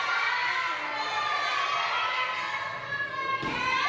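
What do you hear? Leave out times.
Many children's voices shouting and cheering for a gymnast on the uneven bars.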